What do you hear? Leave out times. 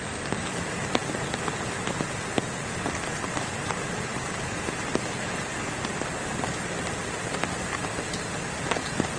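Steady rain falling, with scattered louder drops striking close by.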